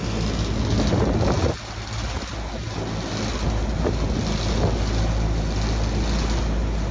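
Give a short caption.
Outdoor air-conditioning condensing unit running, with a steady low electrical hum and a rushing airflow noise.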